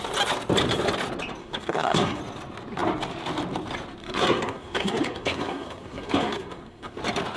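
Packing paper and styrofoam being pulled out from inside a new Paseco reflective kerosene heater, rustling and crunching in irregular bursts.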